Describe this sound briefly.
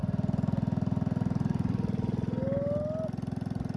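Freshly repaired step-through motorcycle engine running steadily, a fast even putter, on its test ride.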